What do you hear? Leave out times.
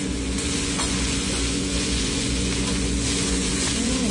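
Fried rice sizzling on a flat steel teppanyaki griddle while metal spatulas scrape, chop and turn it, with sharp clinks of the spatulas striking the plate now and then.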